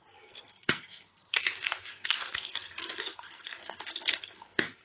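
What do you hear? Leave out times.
Dyed, reformed (paste-made) gym chalk blocks being snapped and crumbled by hand: dry crunching in repeated bursts, with a few sharp snaps as pieces break off.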